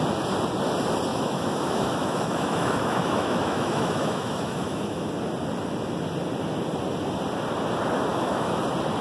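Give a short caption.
Ocean surf breaking and washing up onto a sandy beach.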